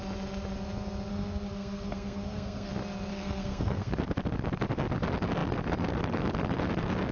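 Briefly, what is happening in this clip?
DJI Phantom quadcopter's motors and propellers humming steadily, picked up by the drone's own on-board camera.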